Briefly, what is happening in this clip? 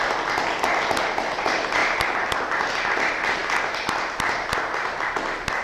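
A small audience applauding in a concert hall.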